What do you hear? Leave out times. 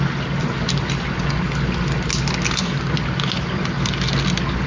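Small drone motors, screws and a small plastic zip bag being handled on a silicone mat.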